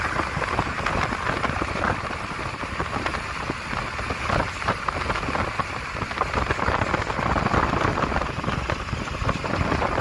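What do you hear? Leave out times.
Steady wind and road noise of a car driving at speed, with crackling wind gusts hitting the microphone.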